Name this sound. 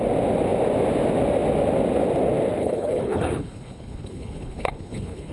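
wind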